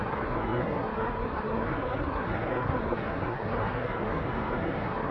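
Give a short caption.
Electric motor and propeller of a Finwing Traveler RC plane heard from its onboard camera in flight: a steady whine over loud wind rush.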